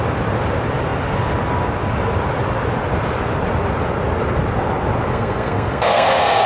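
Loaded freight tank cars rolling slowly past with a steady low rumble. About six seconds in, a loud burst of hiss from a railroad scanner radio breaks in for about a second and a half.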